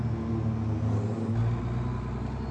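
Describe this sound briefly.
Heavy diesel truck engine revving hard in repeated surges.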